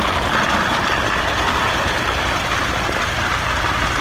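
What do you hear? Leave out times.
Accucraft Ruby live steam locomotive running past with its train on garden-railway track: a steady hiss of steam and running noise that swells as it comes close and eases off as it draws away.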